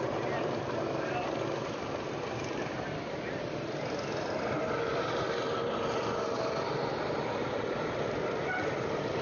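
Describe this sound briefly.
Go-kart engines running on a track, growing louder and fading several times as karts pass, with the engine pitch rising and falling.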